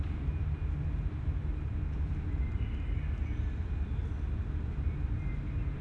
Berlin: Vermessungspunkt Friedelstraße / Maybachufer - Klangvermessung Kreuzkölln ::: 12.07.2012 ::: 04:13
Berlin, Germany